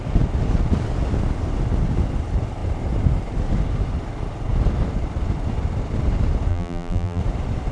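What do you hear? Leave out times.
Royal Enfield Himalayan's single-cylinder engine running at road speed while riding, a steady low rumble mixed with wind noise on the microphone.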